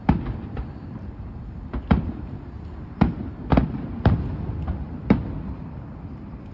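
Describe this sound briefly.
Aerial fireworks shells bursting: about a dozen sharp bangs at irregular intervals, some in quick pairs, over a steady low rumble.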